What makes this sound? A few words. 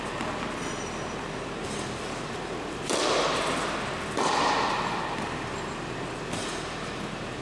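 tennis racket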